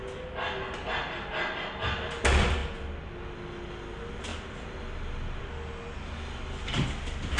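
A single loud thump about two and a half seconds in, with a few quieter knocks and faint handling noise around it.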